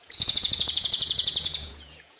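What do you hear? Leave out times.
Crested jay (cililin) giving its rapid-fire 'tembakan' call.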